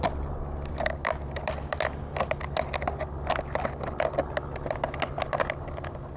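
Thin plastic bottle pieces being handled and pressed together: irregular clicks and crinkles.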